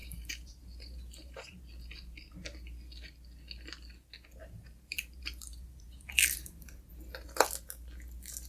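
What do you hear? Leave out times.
Close-miked eating of pepperoni pizza: crunching bites of crust and steady chewing.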